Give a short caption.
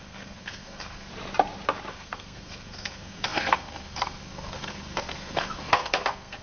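Handling noises: scattered short knocks and clicks of small hard objects being moved, with a few longer rustles.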